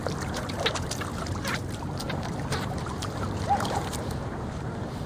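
Sea water lapping, with small scattered splashes from a dog paddling in a life jacket, over a steady low rumble.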